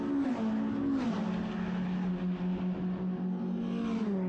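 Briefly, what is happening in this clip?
Racing pickup trucks running flat out during qualifying, passing one after another, each engine note dropping in pitch as it goes by, over a steady engine drone.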